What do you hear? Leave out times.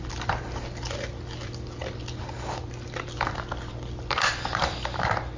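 A German Shepherd working a plastic treat-puzzle board with its nose: scattered clicks and rattles as the plastic covers and pegs are pushed and tipped, mixed with the dog chewing the treats it finds.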